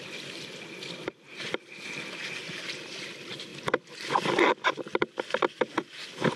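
Water splashing and sloshing around a wing-foil board, a steady rush at first. About four seconds in comes a quick run of sharp splashes and knocks as spray and droplets hit the camera.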